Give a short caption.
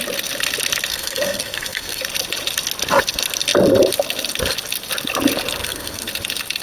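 Underwater sound picked up by a camera in its housing: a steady crackling hiss of the sea.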